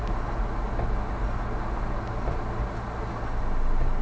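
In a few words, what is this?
car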